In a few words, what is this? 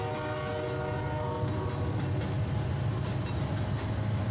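freight train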